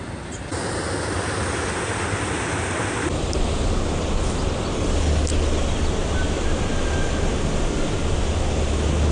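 Steady rush of flowing creek water with wind rumbling on the microphone, growing louder about three seconds in; a couple of faint clicks near the middle.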